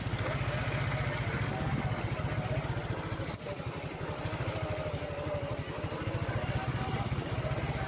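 Motorcycle engine running steadily as the bike rides along a dirt track. A single sharp knock sounds about three and a half seconds in.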